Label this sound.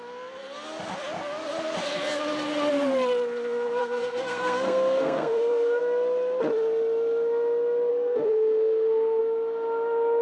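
race car engine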